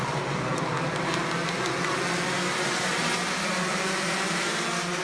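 A full field of USF2000 open-wheel race cars, each with a 2.0-litre Mazda four-cylinder engine, running hard together at the start, many engines overlapping into one loud, steady mass of sound.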